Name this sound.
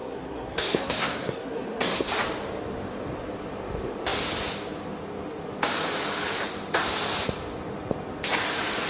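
spray gun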